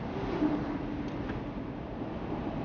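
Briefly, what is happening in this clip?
A Jeep driving on a winter road, heard from the cab: steady engine and tyre noise.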